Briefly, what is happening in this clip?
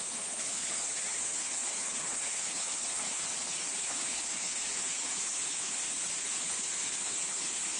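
Large snowmelt-fed mountain waterfall in strong spate: a steady, unbroken rush of falling water with a bright hiss of spray.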